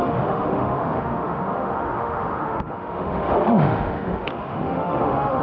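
Loud rushing water of a river cascade close to the microphone, a steady churning noise. It drops briefly about two and a half seconds in, then swells again about a second later.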